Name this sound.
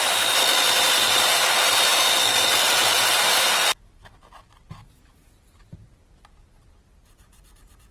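belt sander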